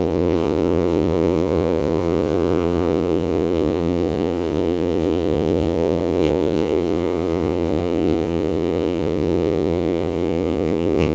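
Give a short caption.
Model diesel multiple unit running steadily along the layout's track.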